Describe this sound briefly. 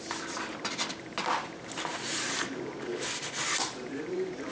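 Bone folder rubbing and pressing along folded cardstock, with paper rustling and scattered sharp taps and clicks.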